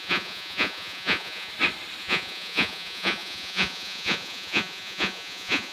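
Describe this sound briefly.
GWR Modified Hall No. 6989 'Wightwick Hall', a two-cylinder 4-6-0 steam locomotive, working a train at low speed.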